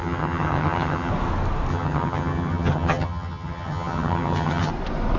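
Steady vehicle and traffic noise beside a road, with a sharp click of the van's door about two and a half seconds in.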